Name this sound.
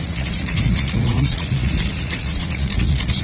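spray bottle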